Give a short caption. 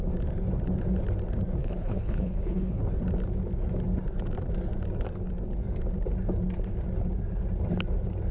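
Cyclocross bike ridden over rough ground during a race: a loud, steady rumble of wind and tyre noise on the microphone, with scattered clicks and rattles from the bike.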